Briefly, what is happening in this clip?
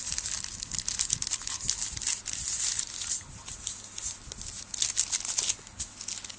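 Black plastic mailer bag crinkling and tearing as it is pulled open by hand, a dense crackle in irregular spurts with a few short pauses.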